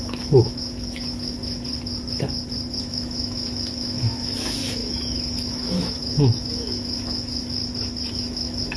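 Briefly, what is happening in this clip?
Continuous high insect trill, with a few sharp clicks and smacks of eating rice and fish by hand from a plate scattered through it, over a low steady hum.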